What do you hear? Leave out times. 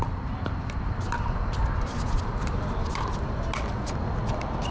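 Pickleball rally.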